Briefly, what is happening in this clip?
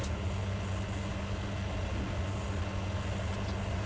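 A steady low hum under a background noise, with a few faint light clicks.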